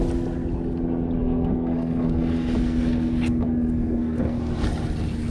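Wind buffeting the microphone over a steady, even-pitched hum from the kayak's Minn Kota electric motor, with a few faint clicks.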